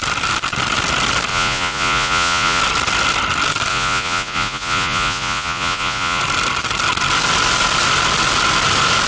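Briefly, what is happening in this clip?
Motorcycle engine running at a steady cruise with wind rushing over the microphone, carrying a steady high whine.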